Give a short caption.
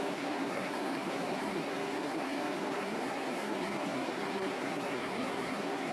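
Steady, even background hiss with no distinct sounds.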